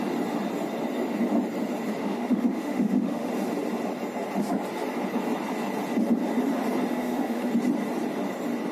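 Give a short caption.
Passenger train running along the track, heard on board at the rear: a steady noise of wheels on rail, with faint clicks now and then.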